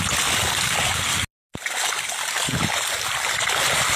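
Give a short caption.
Many stranded fish flapping and splashing in very shallow water: a dense, continuous patter of small splashes and slaps.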